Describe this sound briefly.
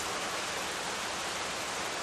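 Steady rain falling, with scattered sharp drop ticks.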